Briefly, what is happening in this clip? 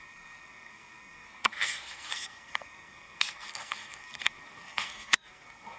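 Handheld camera being moved about.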